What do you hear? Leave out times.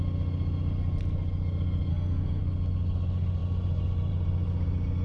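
A fishing boat's engine running steadily with a deep drone.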